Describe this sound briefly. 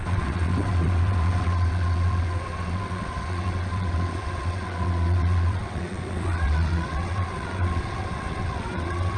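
Soilmec SR-75 rotary piling rig running steadily with a low, constant engine drone.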